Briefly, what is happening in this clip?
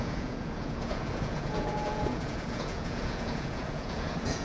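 Indian Railways passenger train running with a steady rumble of wheels on track.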